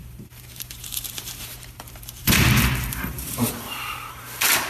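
A torque wrench and socket on a rear wheel hub nut, pulled hard toward 175 foot-pounds: one sharp metallic bang about two and a half seconds in that rings on for about a second, then a shorter sharp clank near the end.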